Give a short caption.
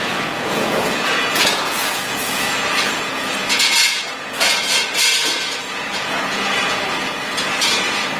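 Steel motorcycle wheel rims clanking against one another as a bundle of them is lifted and set down.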